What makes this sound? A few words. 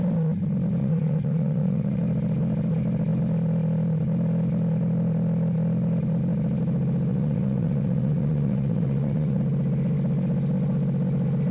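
jet ski engine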